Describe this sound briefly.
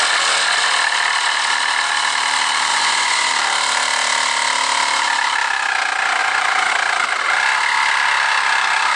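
Ryobi XRS-18 18-volt cordless reciprocating saw starting up and running steadily as its wood-cutting blade saws through a wooden plank.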